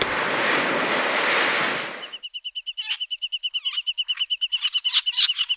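A rushing noise like a breaking wave for about two seconds, cutting off, then frogs croaking: a rapid, even trill of high clicks, about ten a second, with louder croaks over it.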